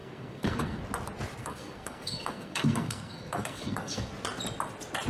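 Table tennis rally: the plastic ball clicking off the rackets and the table in quick, irregular succession, starting about half a second in, with a few short squeaks among the hits.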